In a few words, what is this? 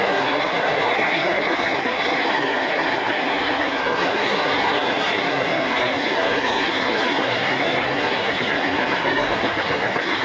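freight train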